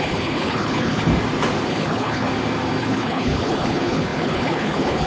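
Robot vacuum cleaners running, a steady whir of their suction motors and brushes, with a single click about one and a half seconds in.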